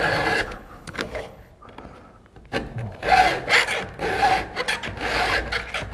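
Chainsaw chain being hand-filed with a Stihl file guide. Its round file sharpens the cutter teeth while a flat file lowers the depth gauges in the same pass. It makes a series of rasping file strokes, with a short pause about two seconds in before the strokes resume.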